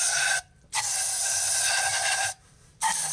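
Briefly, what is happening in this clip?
An aerosol can of throttle body and air-intake cleaner sprayed through its straw in about five short hissing bursts. Later comes a long run of sharp, irregular metallic clicks from a socket and ratchet worked in a spark plug well.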